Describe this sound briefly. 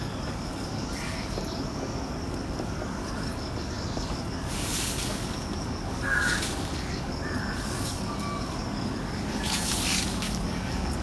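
Whiteboard marker writing, a few short scratchy strokes over a steady background hiss with a faint high steady tone.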